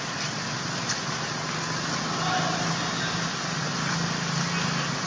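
A motor running steadily at a low, constant hum, like an engine idling.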